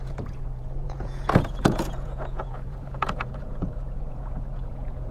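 Sharp clicks and knocks of hard plastic fittings and straps on a beached fishing kayak as they are handled and stowed, a few scattered strokes over a steady low hum.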